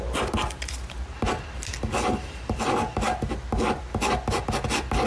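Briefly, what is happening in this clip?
Pen writing on paper.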